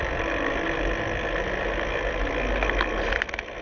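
DJI Phantom quadcopter's motors and propellers running close to the camera: a loud, steady whirring with a heavy rush of air on the microphone. A few clicks and knocks come near the end as the sound drops slightly.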